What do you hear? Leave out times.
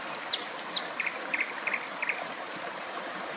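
Steady rush of a flowing stream.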